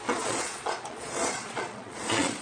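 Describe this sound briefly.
Bricks being shifted by hand, scraping and knocking against each other and the floor in a run of short, irregular bursts.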